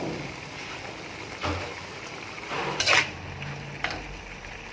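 Squid frying in a metal wok with a steady sizzle, while a metal spatula scrapes and knocks against the pan a few times, loudest about three seconds in.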